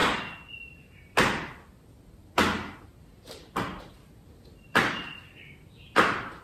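Hands whacking the buttocks in a steady rhythm as a self-massage: seven sharp smacks about 1.2 seconds apart, each dying away quickly.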